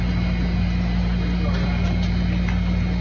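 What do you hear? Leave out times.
A steady low machine hum, with a few faint snips of scissors cutting window screen.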